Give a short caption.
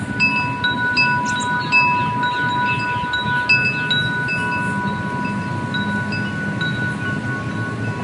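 Wind chimes ringing: a few long, overlapping tones that shift in pitch now and then.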